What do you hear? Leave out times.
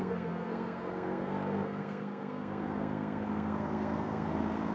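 A motor vehicle engine running close by.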